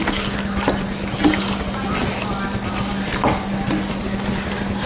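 Wooden spoon stirring pecans through a runny syrup pie filling in a ceramic bowl: faint wet stirring with a few soft clicks of the spoon on the bowl, the sharpest about three and a half seconds in, over a faint steady hum.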